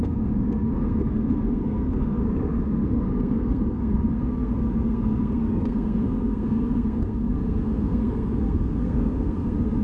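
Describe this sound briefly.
Loud, steady wind rumble buffeting the microphone of a camera on a road bicycle moving at race speed.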